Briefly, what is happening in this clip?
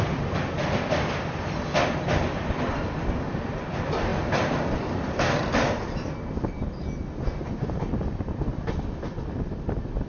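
A moving passenger train heard from on board: a steady rumble and hiss of the wheels on the rails, broken by scattered sharp clacks as the wheels cross rail joints.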